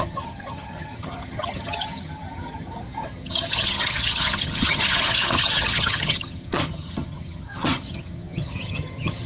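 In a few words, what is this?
water splashing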